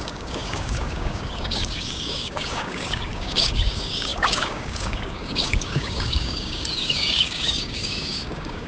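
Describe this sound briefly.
Wind buffeting the microphone over shallow, rippling water, with birds calling several times in rising and falling whistles.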